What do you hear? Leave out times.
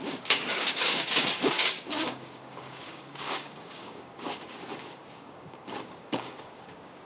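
Nylon packing cubes and a fabric backpack rustling and scuffing as they are handled and pushed together, with several sharp clicks and knocks.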